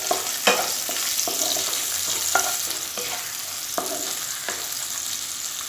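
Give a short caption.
Sliced onion and whole spices sizzling in hot oil in a kadai, with a spatula stirring and scraping against the pan in irregular clicks and knocks.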